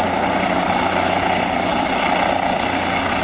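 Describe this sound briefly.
Bell 407 helicopter hovering low: the steady whine of its single turboshaft engine over the beat of its four-blade main rotor.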